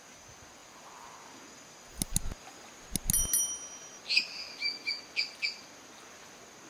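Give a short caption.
Male Boana multifasciata tree frog calling in short, irregular series of notes, moving into its territorial call, the call a male gives when a rival male is close. Dendropsophus minutus frogs call in the background over a steady high-pitched whine.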